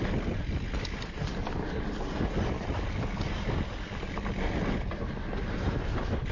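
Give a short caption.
Specialized Turbo Levo electric mountain bike ridden along a dirt trail: a steady rush of tyre and wind noise on the action-camera microphone, with frequent short knocks and rattles from the bike.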